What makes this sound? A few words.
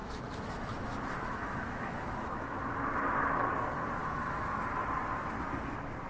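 rabbit chewing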